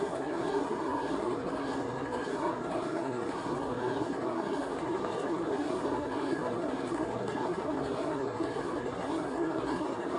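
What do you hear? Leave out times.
Consul Cargo 8 kg top-load washing machine in its spin cycle with a load of blankets: the drum spins at speed with a loud, steady running noise and a faint regular beat.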